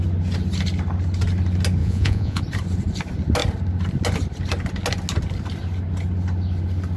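Plastic card being worked into the gap of a door at a knob lockset to slip the latch: a series of sharp clicks and rattles from the card, latch and knob, the loudest about three and a half seconds in. A steady low engine-like hum sounds underneath.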